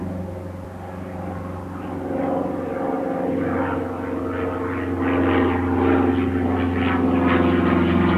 Soundscapes > Other
Small plane flyover 1
A small plane, most likely a Cessna, flies over the Riverdale neighbourhood of Whitehorse, Yukon on an August evening at around 10 p.m. Both the international airport and the Schwatka Lake float plane base are located near the neighbourhood, so small planes are constantly criss-crossing the local airspace at relatively low altitudes. Recorded on a Zoom H2n in 150-degree stereo mode.
plane, aviation, aircraft, flyover, yukon, propeller, field-recording, airplane, cessna